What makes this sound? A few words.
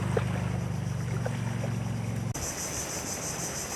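insects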